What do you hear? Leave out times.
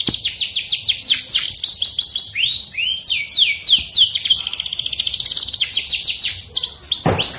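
Domestic canary singing continuously: long, fast trills of rapid downward-sweeping high notes.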